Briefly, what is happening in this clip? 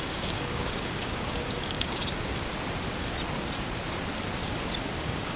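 A fox squirrel chewing and gnawing its food close to the microphone.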